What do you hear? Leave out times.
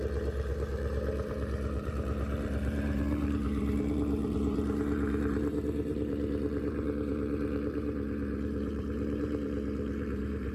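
Ford Mustang GT's 5.0 V8 idling steadily through JBA long-tube headers with no catalytic converters, an X-pipe, deleted resonators and Roush mufflers, its exhaust loud, shortly after its first cold start on a new tune.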